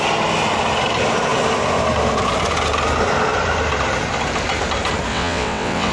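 Ford F-250 Super Duty's Power Stroke diesel engine pulling under load as the pickup pushes up through deep, rutted snow, tyres churning, with a run of clicks and rattles in the middle.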